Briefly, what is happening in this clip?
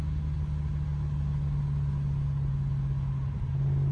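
BMW E92 M3's 4.0-litre V8 droning steadily at motorway cruise, heard from inside the cabin over road noise.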